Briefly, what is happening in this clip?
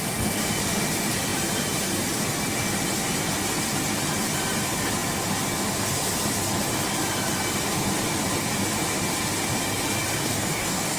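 Codimag Viva 340 label printing press running, a steady machine noise with faint steady whines as the printed label web feeds through its rollers.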